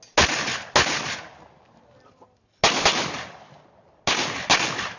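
Five pistol shots fired on a shooting stage: two half a second apart about a second in, one on its own midway, and two more close together near the end, each ending in a fading echo.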